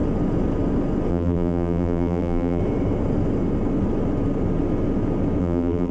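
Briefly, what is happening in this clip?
Helicopter turbine engine and rotor drone heard from inside the cabin in flight, steady and unbroken, with a constant high whine over the rumble.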